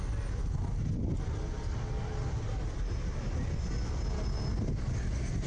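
Car engines and traffic running in a loud, steady low rumble, with voices mixed in.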